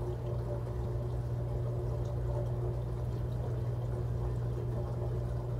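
Reef aquarium's equipment running: a steady low pump hum with water trickling and splashing, unchanging throughout.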